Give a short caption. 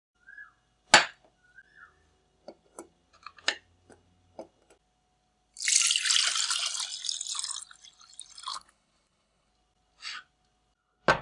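Food-prep sounds on a wooden cutting board. A few scattered knocks.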